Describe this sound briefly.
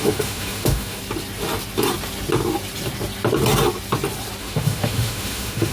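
A cutter blade scraping and picking at an old, cracked glue patch on the plastic bottom of a washing-machine tub: irregular short scrapes and clicks.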